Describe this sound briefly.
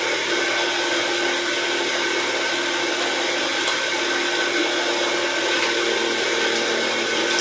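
A steady motor hum with a few fixed tones over a constant whir, unchanging throughout.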